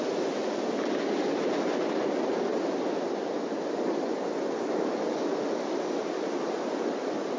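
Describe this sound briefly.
Ocean surf on a sandy beach.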